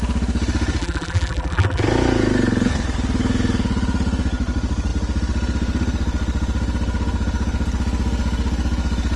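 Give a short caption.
Off-road motorcycle engine running at low revs as the bike picks its way up a rutted, rocky trail, the revs rising and falling several times.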